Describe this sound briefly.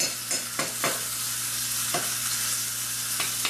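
Hot skillets sizzling: butter melting into bacon grease and steaks searing in cast iron. A cooking utensil clicks and scrapes against the pan at irregular moments.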